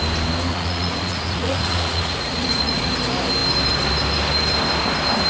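Diesel commuter train approaching slowly with its cab car leading: a steady low engine drone with a thin, high wheel squeal held over it.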